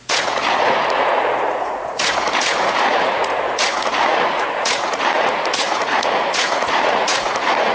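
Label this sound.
pistol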